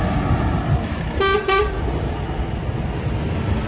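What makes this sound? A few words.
truck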